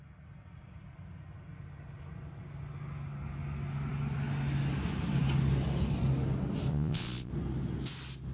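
A low engine-like rumble swells to a peak about halfway through and then eases off. Near the end a gravity-feed paint spray gun gives about five short bursts of air hiss.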